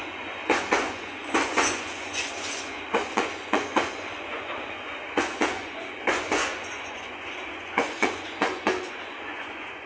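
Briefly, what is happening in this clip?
Container freight train's wagons rolling steadily past.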